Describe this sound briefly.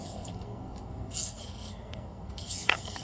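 Reefs RC Raw 500 steering servo on an RC rock crawler swinging the front wheels back and forth, each throw a short high-pitched buzz.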